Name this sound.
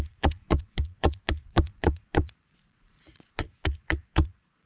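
axe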